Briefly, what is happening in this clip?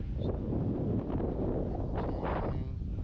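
Wind buffeting a GoPro action camera's built-in microphone: a loud, steady low rumble.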